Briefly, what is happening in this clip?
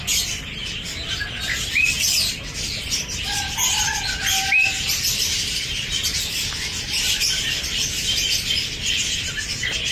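Birds chirping.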